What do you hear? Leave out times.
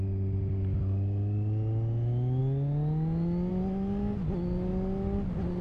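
A 2015 Kawasaki Z1000's inline-four engine, fitted with Akrapovič silencers, accelerating.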